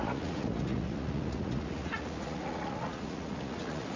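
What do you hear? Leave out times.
Wind buffeting the camera's microphone: a steady low rumble, with a few faint short sounds over it.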